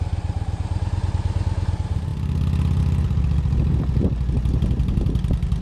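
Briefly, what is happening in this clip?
Motorcycle engine running close to the microphone while riding, with a steady low exhaust note.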